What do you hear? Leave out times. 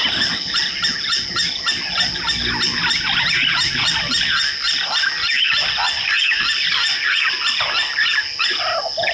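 Night chorus of frogs and insects: many overlapping chirping calls rising and falling in pitch over a steady high-pitched insect drone, with a few lower calls mixed in.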